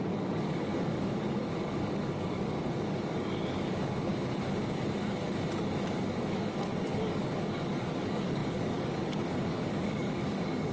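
Steady cabin noise inside an Embraer 190 airliner in flight: the hum of its GE CF34-10E turbofan engines mixed with the rush of air, with a few faint thin tones over it.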